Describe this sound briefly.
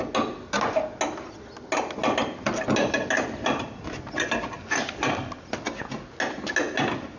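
Ratchet wrench cranked stroke after stroke, a steady run of rapid clicks, driving a jack braced against the wing spar that pushes a bird-strike dent back out of the wing's leading edge.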